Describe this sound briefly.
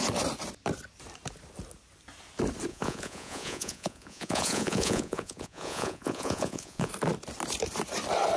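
Crumpled newspaper packing rustling, crinkling and tearing as a toy tractor is unwrapped from a cardboard box, in irregular bursts with short pauses and scattered sharp clicks from handling.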